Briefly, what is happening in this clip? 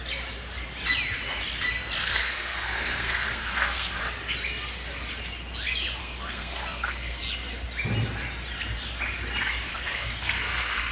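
Many birds chirping and calling, a busy stream of short, quick, overlapping chirps.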